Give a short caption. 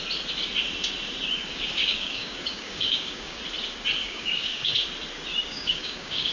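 Several songbirds calling and singing, a busy string of short, high chirps and trills with a few sharp clicks mixed in.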